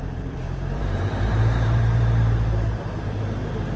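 Alishan Forest Railway train's diesel engine running with a steady low hum and rumble, swelling louder for about two seconds in the middle before settling back.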